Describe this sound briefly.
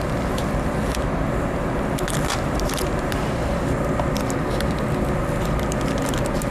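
Thin PET bottle plastic and clear packing tape being handled: a few isolated sharp crackles and clicks.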